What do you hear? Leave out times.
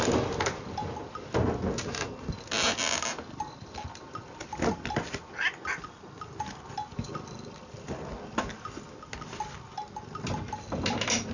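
Domestic cat meowing a few times, mixed with rustling and knocking close to the microphone.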